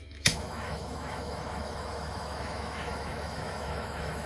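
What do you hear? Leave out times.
Handheld torch being lit: several sharp igniter clicks.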